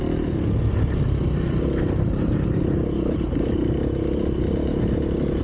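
Enduro dirt bike engine running at a steady, low pace while riding off-road, heard from the rider's own microphone.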